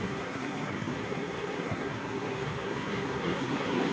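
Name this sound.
surf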